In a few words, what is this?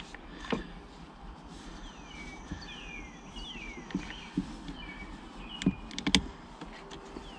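battery terminals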